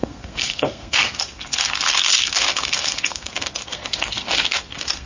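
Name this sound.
plastic wrapper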